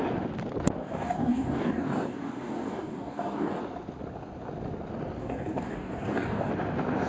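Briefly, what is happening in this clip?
Wind rushing over the microphone and skis scraping over packed snow during a fast downhill run, rising and falling in strength.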